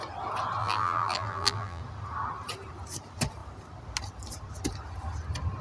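Hoof pick scraping and clicking against a horse's hoof while packed dirt is picked out of the sole: irregular sharp clicks with a few short scraping strokes.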